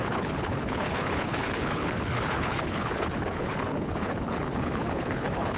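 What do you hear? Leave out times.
Strong wind blowing hard across the microphone, a steady loud rush and rumble.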